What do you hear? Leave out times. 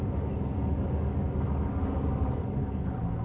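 MAN Lion's City Hybrid bus running on its MAN D2066 10.5-litre straight-six diesel. It idles steadily.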